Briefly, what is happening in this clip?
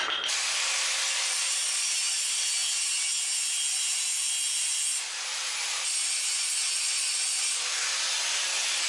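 Several hammer blows on a hand punch driving through steel flat bar.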